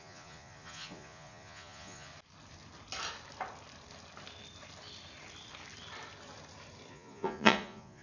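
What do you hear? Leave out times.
A metal ladle stirs a stainless steel wok of simmering vegetables.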